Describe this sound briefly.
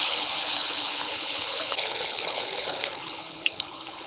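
Jaggery pitha batter (rice flour, semolina and date-palm jaggery) hitting hot oil in a kadai.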